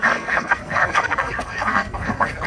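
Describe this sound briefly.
A flock of chickens clucking steadily.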